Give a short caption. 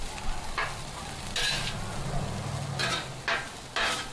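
Metal spatula chopping and scraping diced tomatoes on a hot Blackstone griddle's steel top: irregular sharp clacks of metal on steel, over a faint sizzle of food frying.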